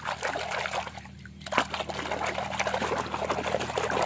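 Water splashing and sloshing in a tub as a hand swishes a plastic toy animal through it, easing off briefly about a second in.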